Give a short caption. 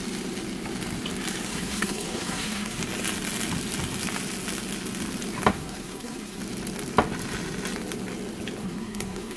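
Corn-tortilla quesadillas with mushrooms and cheese sizzling quietly in a frying pan on low heat.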